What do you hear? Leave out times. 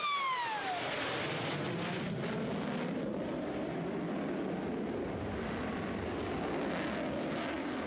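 Sukhoi Su-57 fighter jet flying past.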